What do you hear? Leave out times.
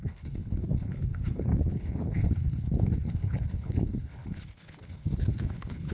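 Long-distance (Nordic) skates on clear lake ice: the blades' scraping hiss over a heavy, uneven low rumble as the skaters stride and glide along.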